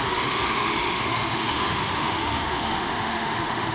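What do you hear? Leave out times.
Old Hindustan tractor's diesel engine running steadily under load, pulling a loaded sugar cane trailer.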